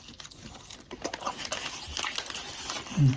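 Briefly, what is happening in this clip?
Paper sandwich wrapper crinkling while a toast sandwich is bitten into and chewed.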